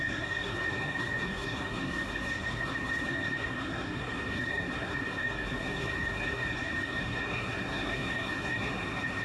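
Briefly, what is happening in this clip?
Overhead bridge crane travelling with a steel coil of about 20 tons on its hook: a steady high-pitched whine from its drive over a lower hum and rumble.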